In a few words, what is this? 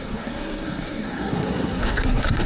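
water splash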